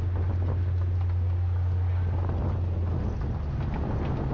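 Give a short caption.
Infiniti G37S's 3.7-litre V6 pulling at a steady pitch on track.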